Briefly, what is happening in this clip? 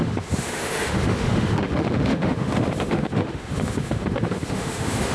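Wind buffeting the microphone over the fast rolling rumble of longboard wheels on asphalt, with short ticks from the road surface. Several bursts of high hiss.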